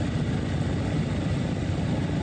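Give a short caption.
Boeing B-17G Flying Fortress's four Wright R-1820 Cyclone radial engines idling together with propellers turning, a steady, unbroken drone.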